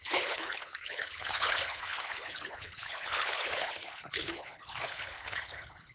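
Shallow freshwater stream water trickling and splashing, with a thin steady high tone above it. The sound cuts off abruptly near the end.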